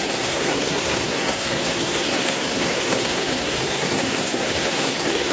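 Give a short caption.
Waterfall: a steady, even rush of falling water, unchanging throughout.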